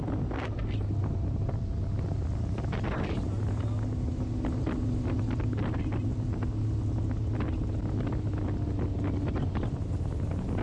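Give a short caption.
Bass boat running at speed: steady outboard engine hum under heavy wind buffeting on the microphone, with water gushing into an open live well from the hull's pickup scoop.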